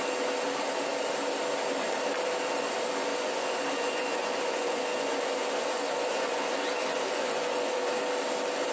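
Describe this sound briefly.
Steady machinery hum: a constant drone with a few steady tones over a broad hiss, like ventilation or running plant in the workshop, with a few faint clicks of metal parts being handled.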